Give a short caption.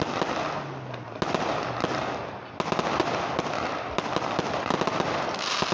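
Aerial fireworks bursting in rapid succession: a continuous barrage of sharp bangs with crackling between them.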